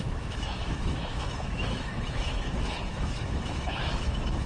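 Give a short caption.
Wind rushing over the microphone of a GoPro Hero 3 on a moving bicycle, a steady low rumble, with a few brief higher clicks now and then.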